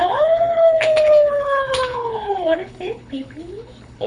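A long, high, wordless vocal 'ooooh', lasting about three seconds: it rises quickly in pitch, then slides slowly down.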